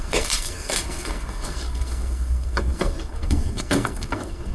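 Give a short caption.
Footsteps and about half a dozen sharp knocks and clatters on a debris-littered floor as someone picks their way through a derelict room, over a steady low rumble.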